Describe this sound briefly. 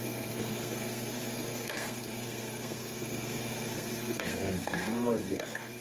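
Metal spoon and fork clinking and scraping lightly on a ceramic plate during eating: a few faint clicks scattered through, over a steady background hum.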